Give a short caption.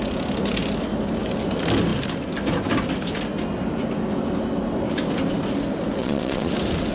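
Kubota SVL75-2 compact track loader running hard with a hydraulic Skidpro brush cutter: a loud, steady machine drone with frequent short cracks and snaps of brush being cut.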